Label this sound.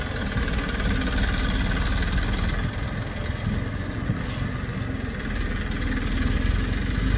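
backhoe loader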